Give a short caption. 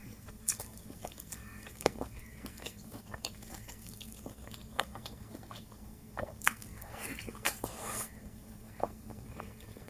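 Close-miked eating sounds: wet chewing, lip smacks and crunching bites as rice and curry are eaten by hand, scattered throughout in irregular clicks. A steady low hum runs underneath.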